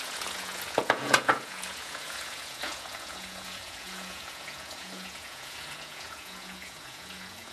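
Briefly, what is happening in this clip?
Tomato sauce sizzling in a non-stick frying pan on a gas burner, with a plastic spoon knocking and scraping on the pan as chopped carrots and coriander are tipped in and stirred.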